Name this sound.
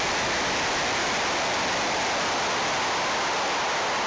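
rocket motor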